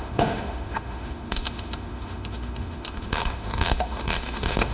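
A sharp plastic click as a distributor cap is pressed onto the distributor, a few smaller clicks, then a quick series of light metallic clinks and knocks from hand tools and hardware being handled.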